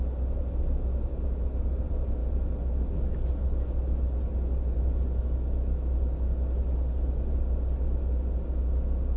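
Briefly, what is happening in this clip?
Large tractor-trailer truck running down a steep downhill grade.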